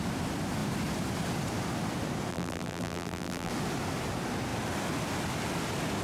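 Ocean surf breaking on a rocky shore: a steady, loud rush of water, with wind on the microphone.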